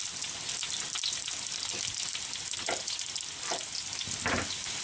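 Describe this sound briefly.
Hot oil sizzling steadily around food deep-frying in a pot, alongside fish-sausage pieces frying in a pan.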